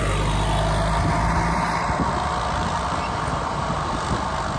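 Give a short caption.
Tractor engine running as it pulls a Maschio Gaspardo pneumatic maize planter across the field.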